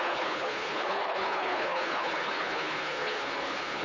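Peugeot 205 F2000 rally car's four-cylinder engine heard from inside the cabin, over road and wind noise, as the car works through a chicane: the engine note dips, picks up about a second in, then eases down slowly.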